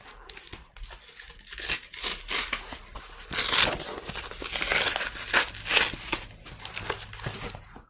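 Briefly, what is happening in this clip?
A cardboard shipping package being cut open with scissors and torn apart.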